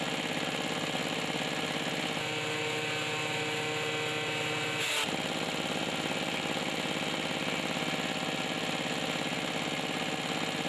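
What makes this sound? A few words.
chaff cutter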